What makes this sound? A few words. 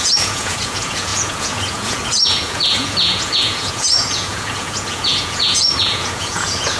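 bird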